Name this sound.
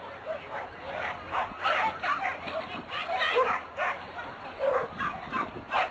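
dog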